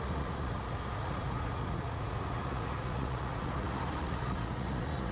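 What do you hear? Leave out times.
Motorcycle running steadily on the road, its engine hum under a constant rush of road and wind noise.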